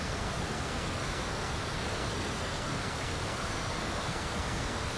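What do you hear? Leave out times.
Loud, steady hissing rush from a Scorpion electric ducted-fan RC jet in flight, heard from a camera on its nose: fan noise and wind over the microphone, with a faint steady high whine.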